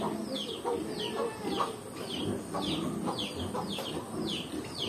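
A bird chirping over and over: short, high chirps that fall in pitch, about two a second, over a fainter low background.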